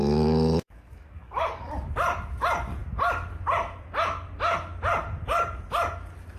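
A small dog barking in a quick run of about ten high barks, roughly two a second, that then stop. Before that, under a second of a dog's loud drawn-out vocalizing, which cuts off abruptly.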